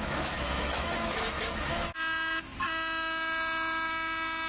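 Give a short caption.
Diesel engines of railway track maintenance machines running.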